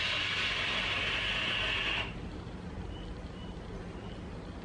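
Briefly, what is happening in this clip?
Sub-ohm vape with a 0.1-ohm coil fired through a long draw.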